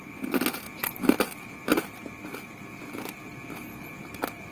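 Chewing and crunching of crispy fried food close to the microphone: a few crunches in the first two seconds, then fainter chewing.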